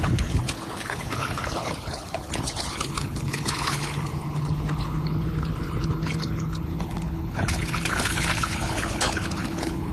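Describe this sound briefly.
Wind buffeting the microphone and water washing against shoreline rocks, a dense continuous rush with a faint steady hum beneath it.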